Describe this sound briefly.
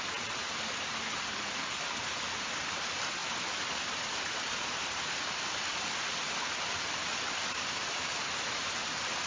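Mountain stream rushing over boulders.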